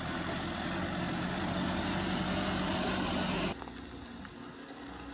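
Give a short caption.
Toyota Dyna 130HT turbo-diesel dump truck driving by, its engine growing louder as it passes.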